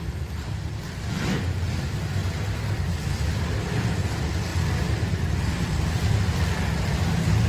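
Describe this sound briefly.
Engines of a pack of bone stock demolition derby cars running and revving together.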